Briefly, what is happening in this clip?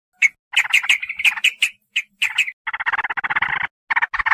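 Yellow-vented bulbul (trucukan) lure recording.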